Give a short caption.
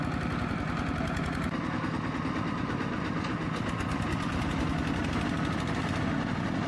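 Single-cylinder diesel engine of a Kubota RT120 two-wheel walking tractor running hard under load as it hauls a cart of rice sacks, a fast steady chugging throughout.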